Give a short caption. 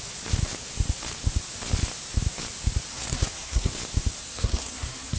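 Videotape noise at a gap between camcorder recordings.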